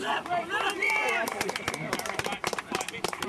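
Raised voices shouting outdoors at a rugby match. From about a second in, a rapid run of sharp clicks and knocks takes over.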